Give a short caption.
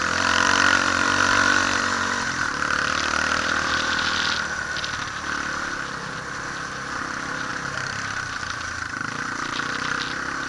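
Trail motorcycle engine running while riding a rough dirt track, heard onboard.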